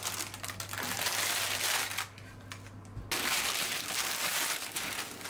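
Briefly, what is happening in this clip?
Baking parchment rustling and crinkling as fresh loaves are handled out of cast-iron pots onto a wire cooling rack, in several stretches, with a few single knocks and a quick run of light taps.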